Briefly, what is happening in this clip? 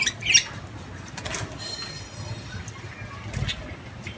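Budgerigars chirping and squawking in short scattered calls.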